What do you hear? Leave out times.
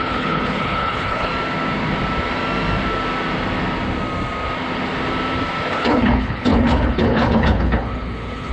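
Tractor-driven Peecon feed mixer wagon running with a steady drone and whine while it mixes a load of silage.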